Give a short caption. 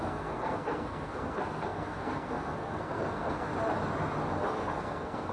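Tram running along its rails.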